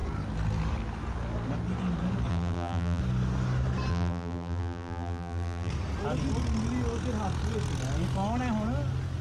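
A steady low motor hum with a slight change in its pitch pattern about halfway through. Voices talk quietly over it in the second half.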